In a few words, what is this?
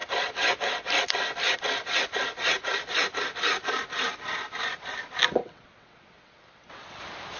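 saw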